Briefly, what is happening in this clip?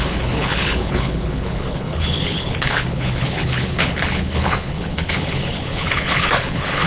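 Soft, dry red dirt crumbled and squeezed between bare hands in a bowl: a soft powdery hiss as it sifts down through the fingers, broken by a few sharper crunches as lumps give way.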